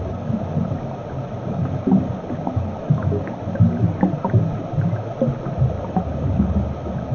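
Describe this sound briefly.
Underwater ambience picked up by a submerged camera: a continuous, muffled low rumble of moving water that swells and fades irregularly, with faint scattered clicks.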